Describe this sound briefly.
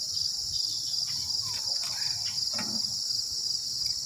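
Insects chirping in a steady, rapidly pulsing high-pitched trill, with a few faint clicks and knocks scattered through it.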